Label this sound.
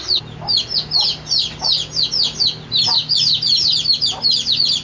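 chick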